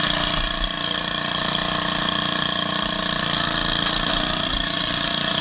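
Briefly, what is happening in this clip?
Riding lawn mower's exposed twin-cylinder engine with two short straight exhaust pipes running loud and steady under the driver, with occasional low thumps as the derby mower is jolted and bumped.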